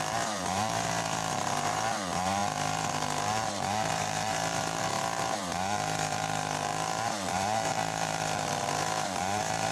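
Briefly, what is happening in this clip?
Stihl two-stroke chainsaw cutting through a felled tree trunk at high revs.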